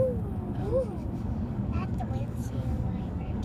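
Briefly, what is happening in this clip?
Steady road and engine noise inside a moving car's cabin.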